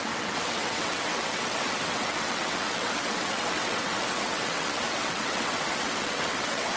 猴洞坑瀑布, 礁溪鄉白雲村, Taiwan - Streams and waterfalls
Streams and waterfalls
Zoom H2n MS+XY
Jiaoxi Township, Yilan County, Taiwan, 7 December 2016, ~13:00